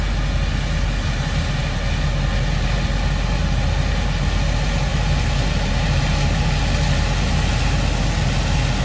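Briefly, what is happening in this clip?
Case IH 2388 combine harvesting corn. Its diesel engine and threshing machinery run with a steady drone that grows slightly louder as the machine comes closer.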